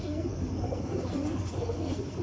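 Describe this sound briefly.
Pigeons cooing again and again while feeding.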